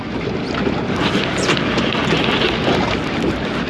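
Wind blowing on the microphone over the rush of open water around a small boat, with a few faint clicks.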